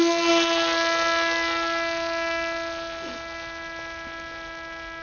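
Parrot Disco fixed-wing drone's electric motor and propeller whining at one steady pitch just after launch. The whine fades steadily as the drone climbs away.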